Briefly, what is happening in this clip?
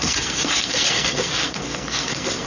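Trigger sprayer being screwed onto a plastic spray bottle: faint scattered plastic clicks and light scraping of the threads.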